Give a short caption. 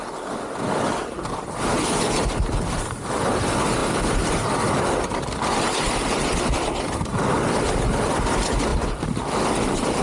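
Touring skis hissing and scraping over snow during a fast descent, with wind rushing over the microphone.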